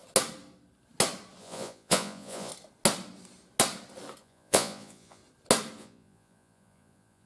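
Seven sharp strikes on a non-working disc player's metal case, evenly paced at just under one a second, each ringing briefly, with a hatchet blow the likely cause. They stop about five and a half seconds in.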